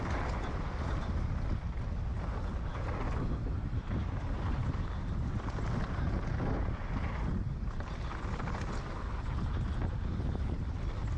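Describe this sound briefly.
Wind rushing over an action camera's microphone on a fast enduro mountain-bike descent, under the steady rumble of tyres on dry, rocky dirt and the bike's frequent rattles and knocks.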